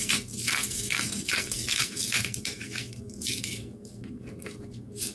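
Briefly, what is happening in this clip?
Black pepper being ground from a hand-twisted pepper mill.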